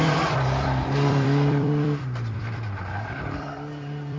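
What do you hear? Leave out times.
Rally car engines revving hard through a slow, tight corner, one car after another, the pitch climbing and dropping with throttle and gear changes, with some tyre squeal as the cars slide.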